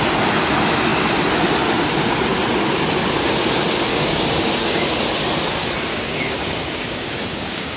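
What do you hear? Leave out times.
Forest ambience.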